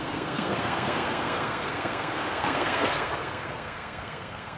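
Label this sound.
ocean waves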